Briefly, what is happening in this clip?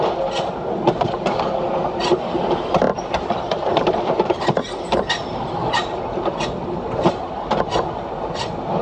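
DP diesel railcar running along the track: a steady running noise with frequent sharp clicks of the wheels over rail joints.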